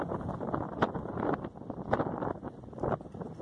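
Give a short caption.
Wind buffeting the microphone, a steady rushing with many short, irregular crackles.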